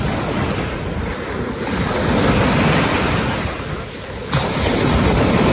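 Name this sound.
ocean waves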